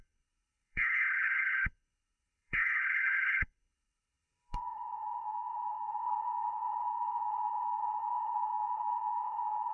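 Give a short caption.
Emergency Alert System tones.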